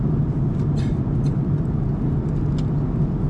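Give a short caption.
Airbus A330-900neo cabin noise at cruise: a steady, even rush of airflow and engine drone heard from an economy seat.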